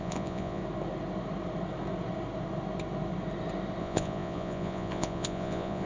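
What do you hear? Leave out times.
Small LEGO-compatible plastic building bricks being handled and pressed together, giving a few sharp plastic clicks.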